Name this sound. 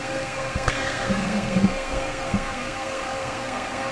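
fan hum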